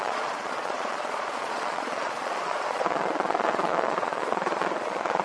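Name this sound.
aircraft engine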